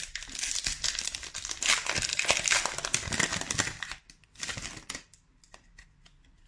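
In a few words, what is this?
foil wrapper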